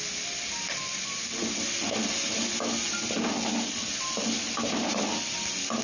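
Chopped vegetables sizzling in hot oil in a metal kadai while a wooden spatula stirs and scrapes them across the pan. The steady sizzle is joined about one and a half seconds in by repeated scraping strokes.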